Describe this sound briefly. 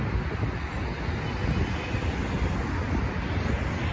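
Steady road traffic noise, with wind buffeting the microphone in a low, fluttering rumble.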